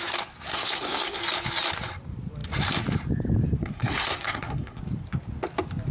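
Toy Nerf blaster being worked and fired: clusters of sharp plastic clacks and clicks, coming in several bursts a second or so apart.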